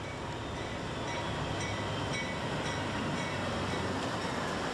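N scale model train running past on the layout track: a steady whir that gets louder as the locomotives come close, with light clicks from the wheels about twice a second.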